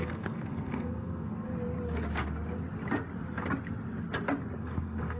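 Excavator engine running steadily under hydraulic load, with a wavering whine that comes and goes, as a stump-splitter wedge rips into a tree stump. A series of sharp cracks of wood and roots splitting from about one and a half seconds in.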